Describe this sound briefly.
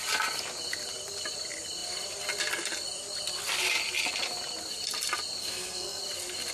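Crickets chirring steadily in a high, pulsing trill, with scattered clinks and knocks of plates and utensils and soft voices underneath.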